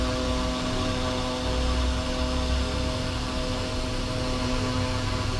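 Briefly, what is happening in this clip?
Spindle motor of a small desktop three-axis CNC engraving machine running steadily while it engraves a board, giving a hum of several steady tones over a low, shifting rumble.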